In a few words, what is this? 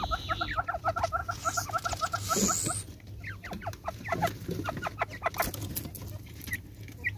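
gamebird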